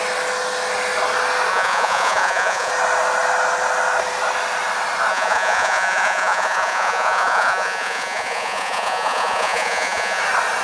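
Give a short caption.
Wet-and-dry vacuum cleaner running steadily, its narrow nozzle sucking dust out of a window's sliding track.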